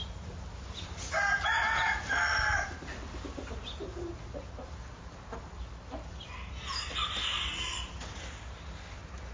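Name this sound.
rooster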